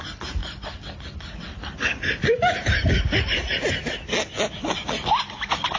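A person laughing, quietly at first, then hard and fast from about one and a half seconds in, in rapid breathy laughs.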